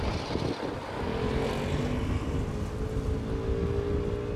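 Wind noise on the microphone, with a distant engine's steady drone coming in about a second in, its pitch sinking slightly.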